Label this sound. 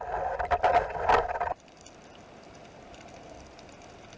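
water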